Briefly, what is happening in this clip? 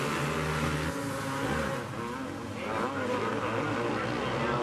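Several outlaw kart engines racing on a dirt oval together, their pitch rising and falling as they accelerate and lift through the turns.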